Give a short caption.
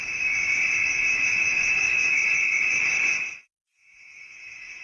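A shrill, steady insect trill at two high pitches, swelling in from silence.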